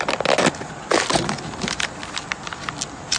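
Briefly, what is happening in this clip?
Thin plastic zip bags crinkling and rustling as they are handled, with scattered small clicks and taps.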